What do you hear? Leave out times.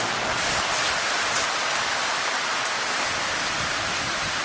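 Steady rushing background noise outdoors, even throughout, with a few faint clicks from handling.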